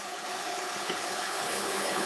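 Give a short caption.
Benchtop table saw running and ripping a pine board lengthwise along the fence: a steady motor whine under the blade's cutting noise.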